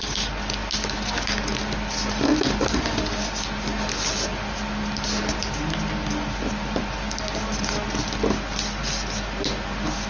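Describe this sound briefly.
A square of origami paper being folded and creased by hand on a wooden table: faint scattered rustles and short sharp crackles as fingers press and slide along the folds, over a faint steady hum.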